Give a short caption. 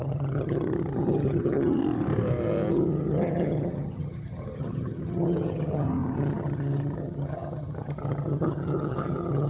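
Several lions growling as they fight among themselves over a freshly killed buffalo calf carcass.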